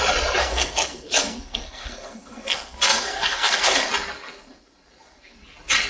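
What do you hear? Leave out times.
Handheld gas-cartridge torch's flame hissing as it heats a metal joint for soldering.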